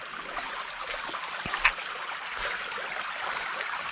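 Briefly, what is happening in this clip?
Small, shallow woodland creek trickling and burbling over stones in a steady wash of water noise.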